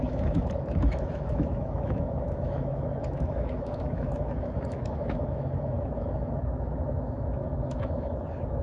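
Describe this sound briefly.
Footsteps and a dog's paws and claws knocking on the planks of a wooden boardwalk, over a steady hum.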